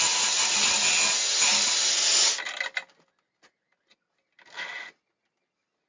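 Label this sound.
power tool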